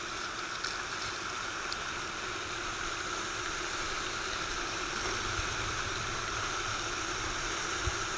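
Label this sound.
river rapids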